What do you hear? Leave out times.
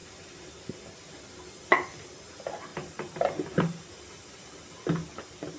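Small hand-operated food chopper being loaded with tomato pieces and closed, giving scattered knocks and clicks.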